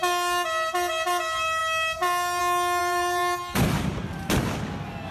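Air horn blaring in steady notes that shift pitch several times, for about four seconds. It then cuts to a loud burst of broad noise with a single sharp crack about a second later.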